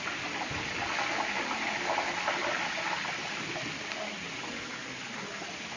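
Kebabs frying in hot oil in a large, wide pan: a steady sizzle with faint scattered crackles.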